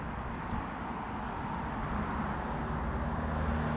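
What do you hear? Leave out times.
Road traffic on a city street: cars passing one after another, their tyre and engine noise swelling and fading several times.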